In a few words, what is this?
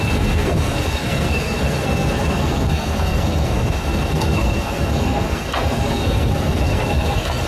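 machinery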